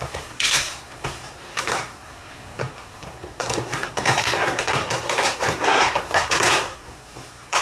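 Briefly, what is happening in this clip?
Rummaging through a plastic basket of makeup products: plastic cases and packaging clicking and clattering irregularly.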